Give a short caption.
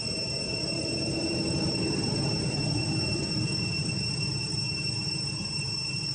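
Cicadas droning in a steady, high-pitched even whine of several held tones.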